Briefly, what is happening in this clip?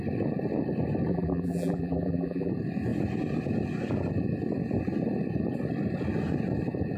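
Steady road and engine rumble heard from inside a moving car's cabin.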